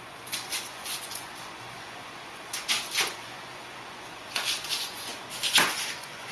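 Chef's knife dicing an onion on a cutting board: sharp taps of the blade on the board, coming in short irregular runs every second or two.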